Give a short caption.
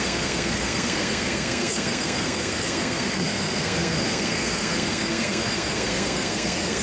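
Steady rush of flowing river water, an even hiss that does not change, with a faint steady high-pitched tone above it.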